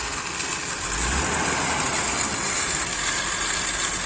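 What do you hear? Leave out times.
A Jeep Cherokee's engine running steadily at idle.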